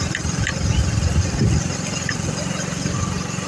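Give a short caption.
Gusty low rumble of wind and a motorcycle running on the microphone while riding.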